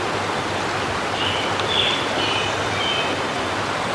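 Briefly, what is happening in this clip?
Nature ambience.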